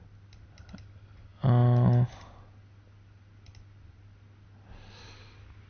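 A man's short wordless 'hmm' with a flat, steady pitch about one and a half seconds in, with a few faint clicks around it and a steady low hum underneath.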